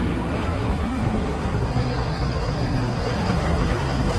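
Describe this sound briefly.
City street traffic.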